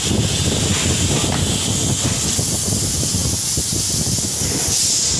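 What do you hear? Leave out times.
Plastic injection moulding machine working as a moulded bucket is taken from its mould: a loud, steady hiss over a low mechanical rumble.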